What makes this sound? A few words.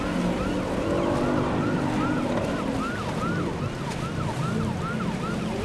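siren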